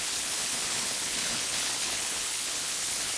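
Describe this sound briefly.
Steady static hiss from an analog FPV video receiver's empty audio channel, with faint buzzy tones coming and going a few times.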